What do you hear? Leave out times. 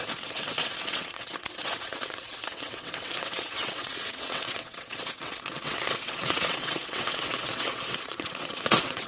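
Plastic instant-ramen packaging crinkling and crackling continuously as hands pull open a multipack bag and tear open a single foil-lined noodle packet.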